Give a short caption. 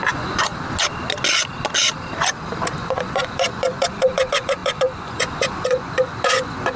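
Bolognese sauce sizzling in a small metal camping pot over a gas camp stove, a steady hiss.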